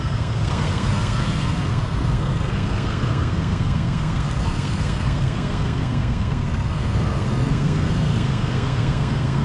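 Steady traffic noise of many motor scooters and cars in dense, slow city traffic, heard from the back of a moving motorbike: a continuous low engine and road rumble.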